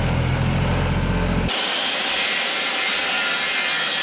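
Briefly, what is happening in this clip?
Power saws cutting wood, in three short clips: first a cut over a low, steady engine note.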